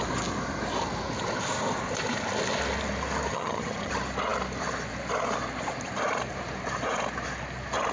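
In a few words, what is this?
dog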